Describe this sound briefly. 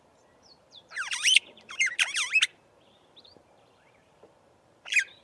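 Aplonis starling calling.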